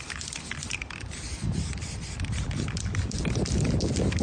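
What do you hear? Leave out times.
Aerosol spray paint can hissing in many short bursts as black paint is sprayed over a paper stencil.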